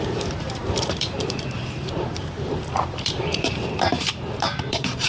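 Metal kitchen tongs clicking and scraping against a stainless steel bowl as they turn pieces of raw barracuda, with irregular sharp clicks scattered through.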